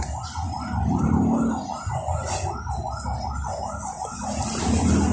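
A siren sounding a fast rising-and-falling warble, about four cycles a second, over a low rumble.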